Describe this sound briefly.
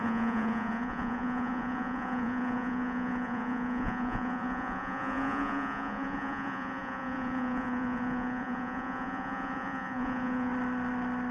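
Motorcycle engine running steadily under way through a series of bends, heard from the bike itself. Its pitch rises and falls gently with the throttle.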